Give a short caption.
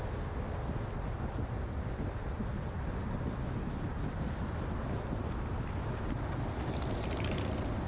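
Road noise of a car being driven through city streets: a steady low rumble of tyres and engine.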